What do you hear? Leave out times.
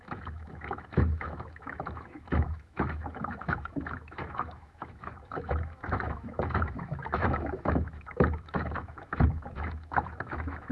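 Small waves lapping and slapping irregularly against a kayak's hull, close to the microphone.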